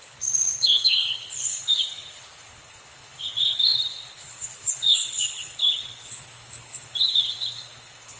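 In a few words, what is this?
songbird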